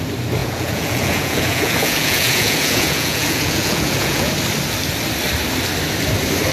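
Sea waves washing against a rocky shore, with wind rumbling on the microphone; the hiss of the wash swells up about a second in and eases off a few seconds later.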